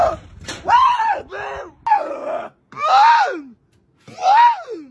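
A person's voice groaning in a run of about five drawn-out calls. Each call rises briefly and then slides down in pitch, and the last two are the longest.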